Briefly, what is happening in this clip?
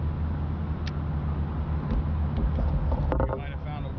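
Wind rushing over a microphone on a kayak, with water noise around the hull and scattered clicks and knocks from handling fishing gear.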